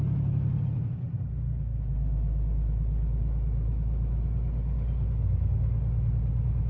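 Semi truck's diesel engine and road noise while driving, a steady low drone whose lowest part shifts about a second in.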